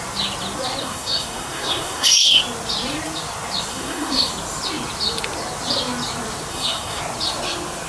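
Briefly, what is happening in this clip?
Small songbirds calling: five loud, short, high chirps spread through, over steady faint chirping.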